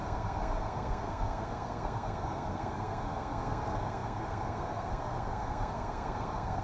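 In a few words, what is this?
river rapids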